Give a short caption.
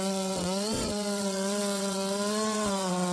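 Husqvarna 560 two-stroke chainsaw at full throttle, its 18-inch bar cutting into the base of a large oak trunk.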